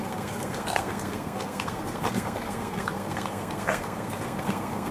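Two Welsh corgis eating watermelon off plates: wet licking and chewing, with scattered small clicks of tongue and teeth on the plates, over a faint steady low hum.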